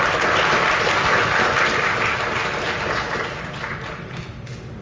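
Audience applauding: dense clapping from a seated crowd that thins out and dies away about four seconds in.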